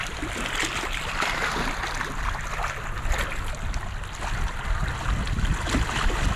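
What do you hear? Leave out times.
Shallow sea water lapping and trickling among shoreline rocks, a steady hiss with low wind rumble on the microphone underneath.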